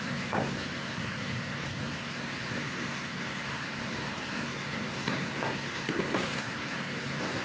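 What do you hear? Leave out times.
Diced pork sizzling in hot oil in a frying pan, a steady hiss.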